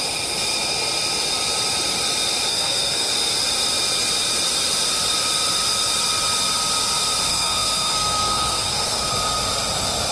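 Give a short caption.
F-35 Lightning II jet fighters' turbofan engines running while the jets taxi: a loud, steady jet noise with a high whine of several held tones.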